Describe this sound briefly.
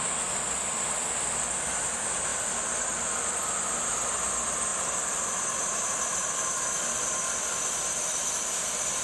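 Steady running noise of a Tokaido Shinkansen train.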